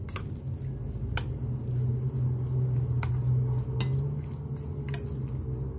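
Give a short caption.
A metal spoon stirring and mashing crumbled tofu in a glass bowl, with many sharp clicks of the spoon against the glass, over a steady low hum.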